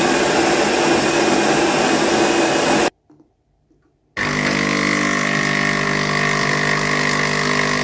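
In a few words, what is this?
coffee machine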